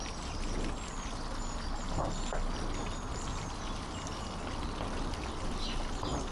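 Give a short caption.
Garden water fountain trickling steadily.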